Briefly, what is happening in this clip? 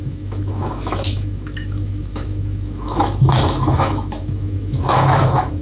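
A few soft scrapes and knocks from handling a cake turntable and spatula, over a steady low hum.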